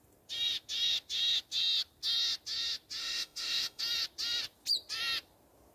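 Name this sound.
tit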